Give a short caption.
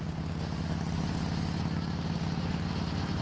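Aerial fireworks shells bursting: five sharp bangs.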